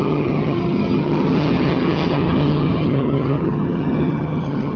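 Jet airliner's engines at takeoff thrust as it climbs out: a loud, steady noise that swells a little around the middle.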